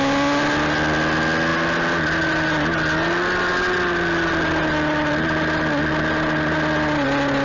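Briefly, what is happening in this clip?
Pit bike's single-cylinder engine heard from onboard at high revs.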